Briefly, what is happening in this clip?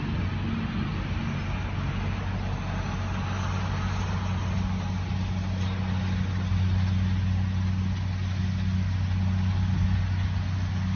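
Massey Ferguson 6290 tractor's six-cylinder diesel running steadily under load while pulling a Krone Comprima CF 155 XC baler-wrapper through the swath.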